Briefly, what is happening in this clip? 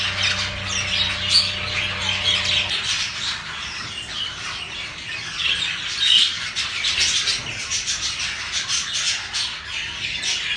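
Budgerigars chattering and chirping continuously, a dense twitter of many quick calls.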